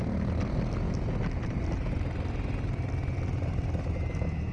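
Single-cylinder dual-sport motorcycle engine running, a steady low rumble under the rider's microphone.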